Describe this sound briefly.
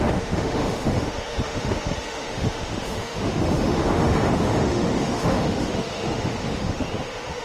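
Electric trains running on the tracks in and out of Tokyo Station, heard from above: a steady rumble with a faint steady whine. Several louder swells of wind buffet the microphone.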